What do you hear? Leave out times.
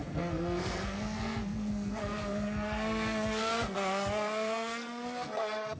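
Race car engine revving hard under acceleration.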